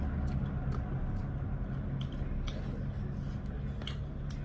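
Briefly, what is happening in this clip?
Someone eating dhido and chicken curry by hand from a steel plate: chewing and wet mouth sounds, with a few sharp clicks of fingers and food against the plate.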